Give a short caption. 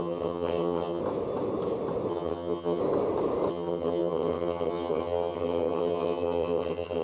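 JetCat PHT2 model helicopter turbine starting up: a steady rushing hum, with rapid ticking early on, grows slowly louder.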